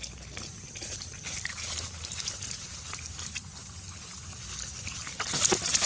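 Macaques scuffling over a piece of vegetable held in a gloved hand: rustling of grass and dry leaves with many small clicks and scrapes, busier and louder near the end, which closes with a short low thump.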